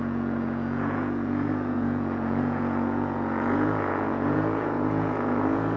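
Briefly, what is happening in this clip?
ATV engine running under way at a steady pitch.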